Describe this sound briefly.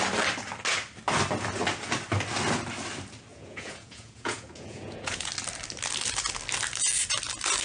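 Handling and opening a trading-card hobby box.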